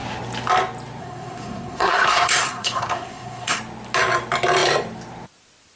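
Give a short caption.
Metal ladle scooping and stirring thick chili in a cast-iron Dutch oven.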